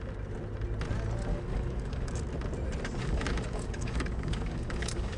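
Vehicle driving along a rough dirt-and-gravel track: a steady low rumble of engine and tyres, with stones and grit crackling and ticking under the wheels.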